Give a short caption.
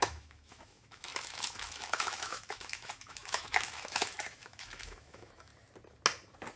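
A 2021 Panini Chronicles Baseball hobby box being torn open, with its foil-wrapped card packs crinkling as they are handled.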